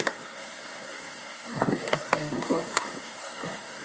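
A hairbrush being drawn through a doll's hair: short scraping brush strokes with a few sharp clicks, most of them near the start and around the middle.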